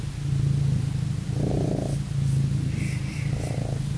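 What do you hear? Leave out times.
Domestic cat purring steadily and softly.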